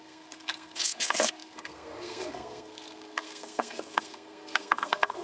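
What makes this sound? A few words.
sanding block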